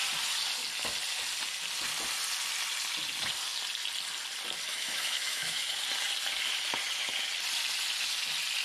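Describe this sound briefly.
A whole pompano frying in hot oil in a nonstick frying pan over high heat: a steady sizzle, with a few light clicks and knocks.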